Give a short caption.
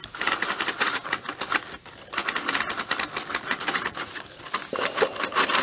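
Cardboard mutoscope being hand-cranked: its stack of picture cards flicks one after another past the stop, making a fast, continuous clatter of small card clicks. The clicking comes in spells with several short breaks where the cranking pauses.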